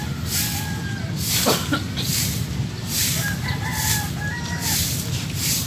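Stiff broom sweeping a dirt yard, a swishing stroke about every second. A rooster crows twice, and there is one sharper knock or scrape about one and a half seconds in.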